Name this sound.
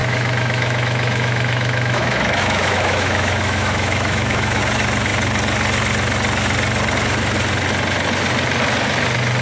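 outboard motor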